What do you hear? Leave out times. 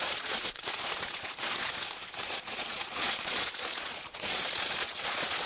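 Clear plastic bag crinkling and crackling as small bags of diamond painting drills are handled and pushed into it.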